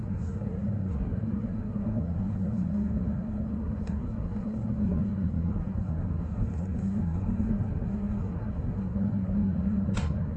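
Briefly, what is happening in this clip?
Steady low rumble of a moving electric passenger train heard from inside the carriage, with a constant motor hum and a couple of faint clicks.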